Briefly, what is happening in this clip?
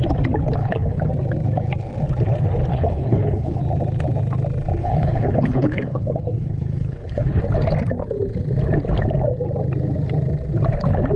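Underwater sound of a diver breathing on a hookah regulator: gurgling exhaled bubbles over a steady low hum, which breaks off briefly a few times.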